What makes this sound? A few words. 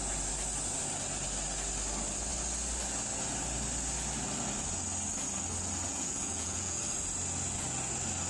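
tractor engine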